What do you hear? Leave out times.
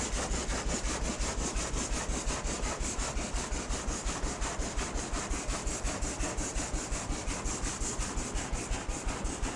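Nearly 100-year-old Peerless size K steam engine running steadily.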